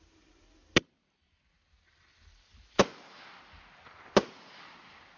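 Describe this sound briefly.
Triple-break artillery shells from a fireworks cake: a single sharp bang.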